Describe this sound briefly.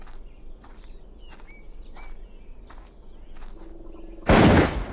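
Slow footsteps on dry ground with small bird chirps.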